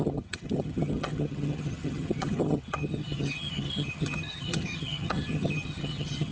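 A cleaver chopping grilled meat on a wooden chopping block: about eight sharp chops at uneven intervals, over a steady rumble of wind on the microphone.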